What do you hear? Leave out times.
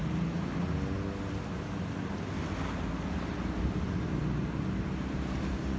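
Wind buffeting the microphone over the steady wash of sea waves against the rocks.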